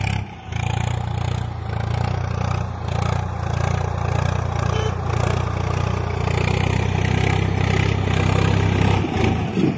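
Tractor engine running at a steady low hum, which eases off and turns uneven about nine and a half seconds in.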